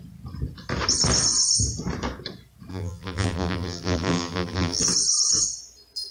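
A cat thrashing and pawing on a carpet while a hand rubs and pokes its fur: irregular rustling and scuffing of fur and claws on the rug. High, chirp-like squeaks sound twice over it, about half a second in and about four and a half seconds in.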